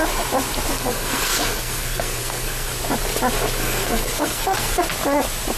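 Two-week-old golden retriever puppies squeaking and whimpering in many short calls, with a few louder squeaks about four to five seconds in.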